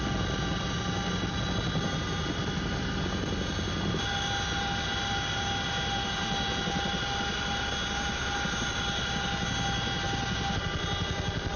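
Cabin noise of a CH-47F Chinook tandem-rotor helicopter in flight: a loud steady rotor and turbine drone with a whine of several steady tones from the gearboxes. The sound shifts abruptly about three and a half seconds in and again near the end, where a fast pulsing beat of the rotors comes through.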